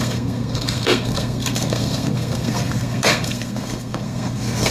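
Cardboard shipping box being opened by hand: a few short scrapes and tearing sounds from the packing tape and flaps, the longest about three seconds in, over a steady low hum.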